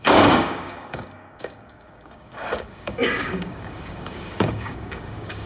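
A single gunshot less than half a second in, with a long echoing tail off the hard walls of an indoor range. Then comes a run of clicks, knocks and a thump as the latches of a plastic Plano hard rifle case are undone and its lid is lifted open.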